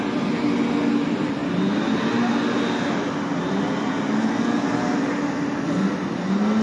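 Scania street sweeper truck working: a steady engine-and-machinery drone with a wavering engine tone that rises briefly near the end, as its brushes sweep confetti and streamers off cobblestones.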